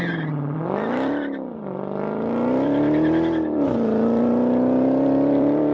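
Dodge Challenger SRT's V8 exhaust revving. The pitch rises and falls twice, then climbs steadily as the car accelerates.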